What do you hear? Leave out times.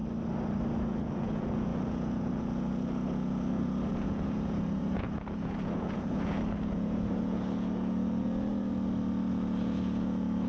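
2010 Polaris Sportsman 850 XP ATV's 850 cc twin-cylinder engine running steadily and loudly, its exhaust pipe loose and falling off so it sounds close to straight-piped.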